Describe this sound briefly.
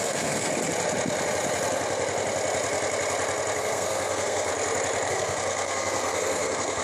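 John Deere L tractor's two-cylinder engine running steadily at a distance with a fast, even beat.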